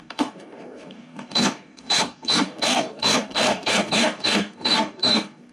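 A cordless drill-driver runs in about a dozen short trigger pulses, roughly three a second, driving a small screw through a plastic drawer-runner locking clip into plywood. The short pulses are a gentle touch, because over-driving would crack the plastic clip.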